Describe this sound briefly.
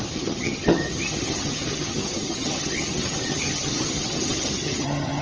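A water hose jet spraying the milking-parlour clusters and rail: a steady hiss with two sharp knocks.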